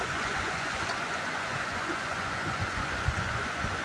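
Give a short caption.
Small river's water running steadily, an even rushing.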